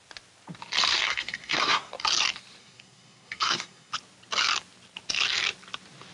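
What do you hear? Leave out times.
Clam shells being bitten and chewed: a dozen or so separate hard crunches at uneven intervals.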